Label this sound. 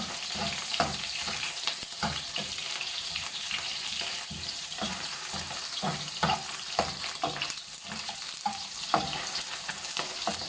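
frying food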